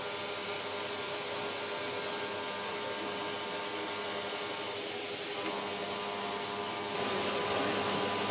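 Vertical CNC machining centre milling a metal block with a small end mill: the spindle runs with a steady whine of several held tones over a hiss of cutting noise. About six and a half seconds in, a louder hiss comes in over it.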